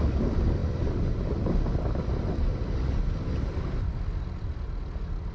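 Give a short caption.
Pickup truck driving on a rough forest road: a steady engine and tyre rumble with frequent small jolts and rattles, and wind buffeting the microphone.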